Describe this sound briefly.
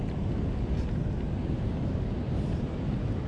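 Wind buffeting the microphone: a steady low rumble.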